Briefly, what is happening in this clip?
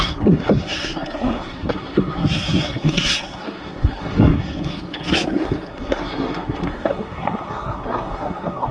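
Kayak paddle strokes in sea water: irregular splashes and drips as the blades dip and lift, over water washing against the plastic sit-on-top kayak hull, with wind buffeting the microphone.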